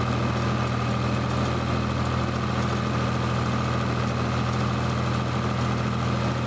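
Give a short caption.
IHC 383 tractor's three-cylinder diesel engine running steadily under way, heard from the seat close to the exhaust stack.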